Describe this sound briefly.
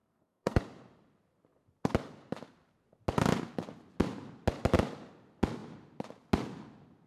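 Consumer aerial fireworks firing in quick succession: an uneven string of sharp bangs, often several in a rapid cluster, each trailing off in a short echo.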